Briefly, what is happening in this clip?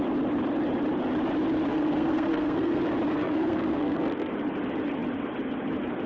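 Steady, loud drone of a vehicle travelling along a highway.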